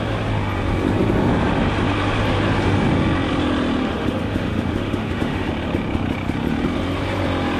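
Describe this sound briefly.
Two-stroke dirt bike engine of a 2023 Husqvarna TX300 running under way, revving up and down with the throttle.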